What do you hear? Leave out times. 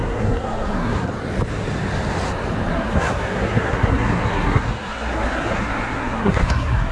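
Steady rush of wind on the microphone while cycling, with road traffic noise underneath.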